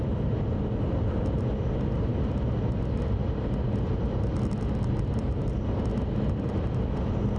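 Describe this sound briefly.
Steady running noise heard inside the passenger cabin of an E5 series Shinkansen travelling along the line: a loud, even rumble of wheels and rushing air, with a faint steady hum underneath.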